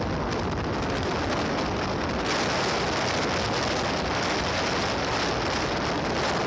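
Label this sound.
wind noise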